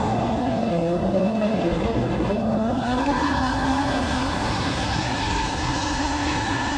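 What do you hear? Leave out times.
FPV quadcopter's electric motors and propellers whining.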